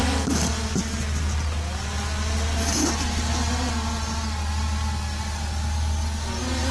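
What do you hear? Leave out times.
A steady buzzing whine made of several pitches that waver and glide up and down, like small electric motors, over a low steady hum.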